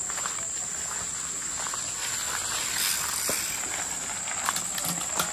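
Steady high-pitched insect drone of crickets or cicadas in tropical forest, holding one tone throughout, with a few footsteps near the end.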